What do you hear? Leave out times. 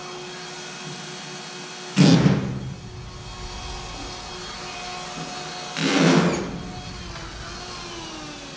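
Drywall screw gun driving screws into drywall.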